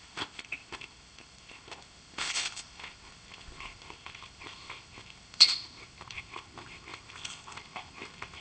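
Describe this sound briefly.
A person biting into and chewing a breaded fried fish sandwich at close range, with scattered crisp crunches.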